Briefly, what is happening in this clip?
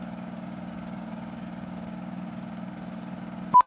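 Steady mechanical hum with a fast flutter, like the noise of an old film soundtrack running on leader.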